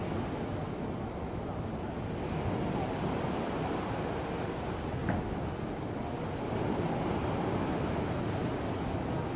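Steady wash of sea waves, with wind buffeting the microphone. A single short click about five seconds in.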